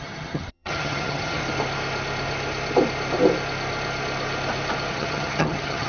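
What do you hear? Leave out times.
A 2010 Honda Civic's four-cylinder petrol engine idling steadily with the bonnet up, with the light tick of its solenoid fuel injectors over a quiet valve train.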